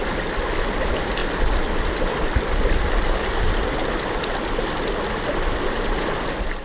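Steady rush of moving water, with a low rumble underneath.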